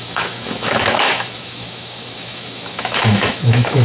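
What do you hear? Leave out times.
A paper instruction leaflet rustling and crinkling in short bursts as it is handled and unfolded.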